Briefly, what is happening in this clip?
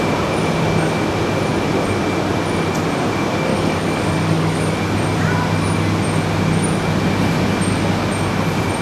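Steady hum of a Shinkansen train standing at the platform, its on-board equipment running with a constant high whine over a low drone, amid station platform noise.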